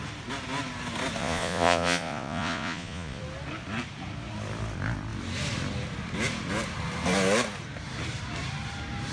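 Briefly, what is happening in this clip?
Off-road dirt bike engines revving hard as riders pass one after another on a dirt trail, the pitch climbing and dropping with each burst of throttle, several times over.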